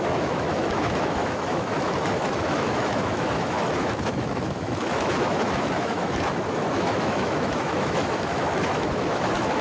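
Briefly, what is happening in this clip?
Steady wind rushing over the microphone mixed with road and motor noise from a moving motorcycle.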